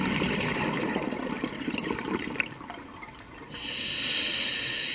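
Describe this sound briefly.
Scuba diver breathing through a regulator underwater.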